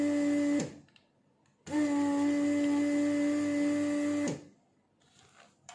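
Weller desoldering station's vacuum pump switched on twice, each time running steadily for about two and a half seconds with a hum over a rush of air, sucking molten solder from a resistor's leads through the hollow heated tip.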